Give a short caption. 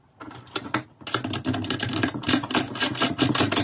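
Small metal parts of a chainsaw mill clicking and rattling in rapid runs as the aluminium upright bracket and its bolts are handled and nuts are fitted by hand.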